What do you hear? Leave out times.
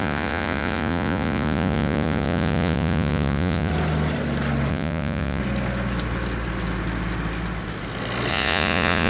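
Heavy farm tractor's diesel engine running, its engine note shifting a few times.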